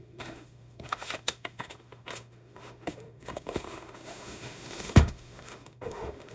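Handling noise from a cardboard kit box being opened: scattered scrapes and clicks, then the crinkle of a plastic sleeve as a rolled canvas is slid out. One sharp thump comes about five seconds in.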